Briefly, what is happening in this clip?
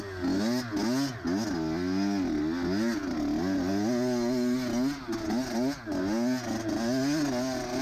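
Dirt bike engine revving up and down over and over.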